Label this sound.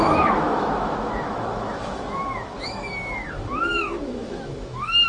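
kitten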